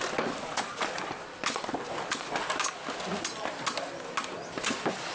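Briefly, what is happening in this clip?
A blade hacking at coconuts.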